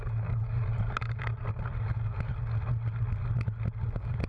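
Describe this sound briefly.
Cyclocross bike ridden over grass and dirt, heard from a camera on its handlebars: a steady rush of wind and tyre noise, with frequent clicks and rattles as the bike goes over bumps.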